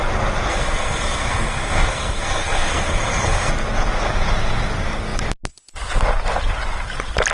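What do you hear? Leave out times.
A small wooden fishing boat's motor running.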